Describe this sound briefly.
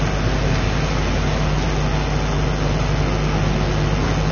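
Steady city street noise with cars passing on the road, over a constant low hum.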